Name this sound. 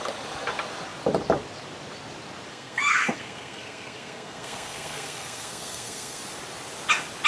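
bird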